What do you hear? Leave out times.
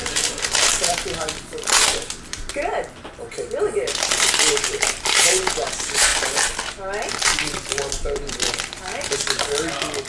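Foil wrapper of a Topps Tier One baseball card pack crinkling in several bursts as it is handled and opened by hand and the cards are slid out.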